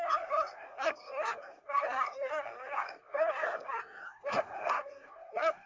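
A team of excited sled dogs howling and yipping together, many voices overlapping, with sharp barks cutting through every second or so: the eager clamour of dogs waiting to set off.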